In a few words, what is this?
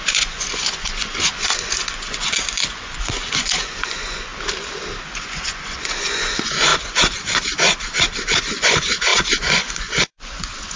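scraping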